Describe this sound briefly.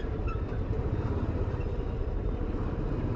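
Royal Enfield Standard 350's single-cylinder engine and exhaust running steadily under way, heard from the rider's seat.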